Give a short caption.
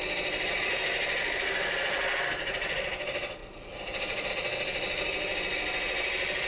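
A lathe tool cutting into spinning basswood while hollowing a bowl: a steady scraping noise of shavings coming off.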